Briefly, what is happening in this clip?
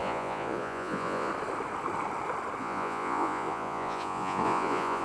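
Small waves washing onto a sandy shore: a steady hiss of surf.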